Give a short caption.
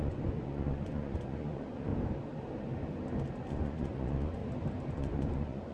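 Steady low rumble of tyre and wind noise inside a car cabin driving at highway speed.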